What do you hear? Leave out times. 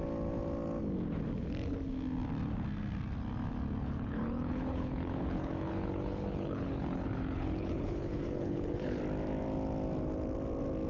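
Kawasaki KFX700 ATV's V-twin engine running hard under the rider.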